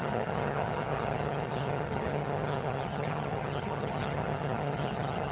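Distant DR1A diesel multiple unit running along the line toward the station: a steady low engine hum under a continuous outdoor background noise.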